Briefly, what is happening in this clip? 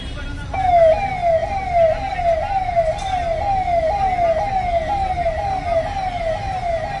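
Hand-held megaphone's siren.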